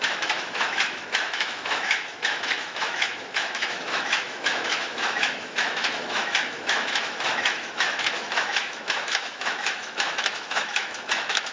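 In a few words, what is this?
loom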